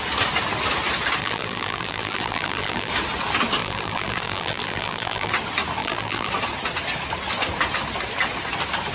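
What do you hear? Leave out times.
Heavy hail falling hard into an above-ground swimming pool: a dense, steady hiss of splashing pierced by many sharp clicks of hailstones striking.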